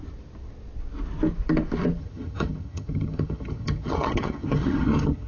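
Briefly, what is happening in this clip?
Hands handling a plastic gas can and prying at the plastic insert inside its spout: irregular clicks, knocks and light scraping of plastic.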